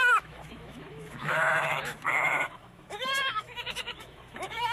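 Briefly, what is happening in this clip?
Domestic goats bleating.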